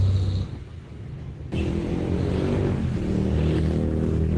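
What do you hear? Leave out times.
Road traffic engines.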